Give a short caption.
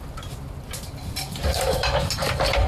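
Irregular light knocks and clattering from objects being handled.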